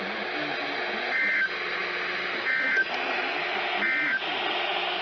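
Weather radio receiver hissing with static, broken by three short buzzy data bursts a little over a second apart. These are the EAS end-of-message code that closes a broadcast warning.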